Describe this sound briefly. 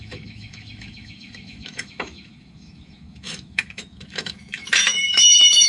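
Scattered clicks and knocks of hand tools and brake parts being handled during a brake pad change, with birds chirping in the background.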